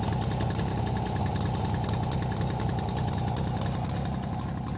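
A moped's small two-stroke single-cylinder engine idling steadily, with a fast, even patter of firing.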